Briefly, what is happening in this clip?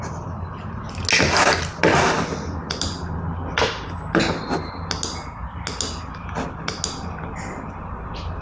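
Irregular clicks, taps and knocks of small objects being handled.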